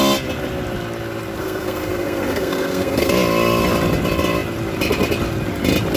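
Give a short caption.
Dirt-bike engine running and being ridden, its pitch rising and falling as the throttle opens and closes, with frequent clattering knocks from the bike over rough ground.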